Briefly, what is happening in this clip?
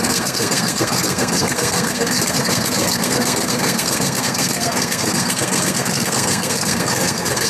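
Republic P-47 Thunderbolt's 18-cylinder Pratt & Whitney R-2800 air-cooled radial engine running at low speed just after a cold start, a steady rapid firing rumble.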